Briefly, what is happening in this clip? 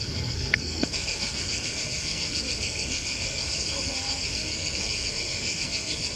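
A steady, high-pitched chorus of insects shrilling without a break, starting just after a moment of silence.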